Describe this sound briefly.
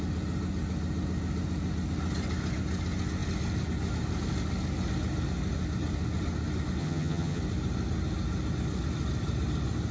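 A B-17G Flying Fortress's Wright R-1820 Cyclone radial engine starting.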